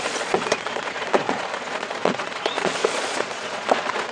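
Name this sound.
turkey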